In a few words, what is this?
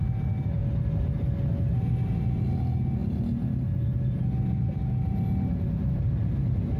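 level-crossing bell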